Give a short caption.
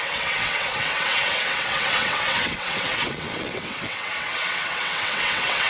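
Steady loud hiss of escaping steam from an Aspinall 0-6-0 tender steam locomotive.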